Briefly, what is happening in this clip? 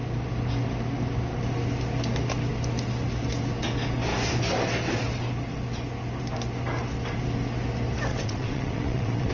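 A knife being sharpened.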